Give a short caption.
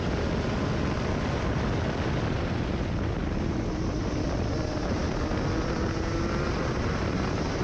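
A 23 hp go-kart engine running hard, its pitch climbing as it accelerates and dropping as it eases off, over and over through the corners.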